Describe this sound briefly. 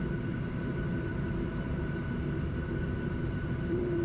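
Boeing 737-800 cabin noise while taxiing: a steady drone and whine from the CFM56 engines at low thrust.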